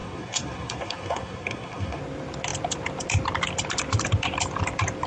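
Computer keyboard typing, faint: a few scattered key presses at first, then a quick run of keystrokes from about halfway through.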